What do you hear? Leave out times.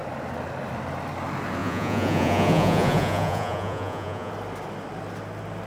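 A motor vehicle passes on the street.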